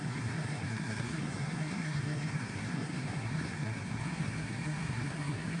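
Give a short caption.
Engine-driven rice threshing machine running steadily while sheaves are fed through it, a continuous machine noise.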